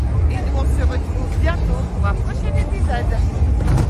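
Speech: a woman talking, over a steady low rumble of outdoor background noise.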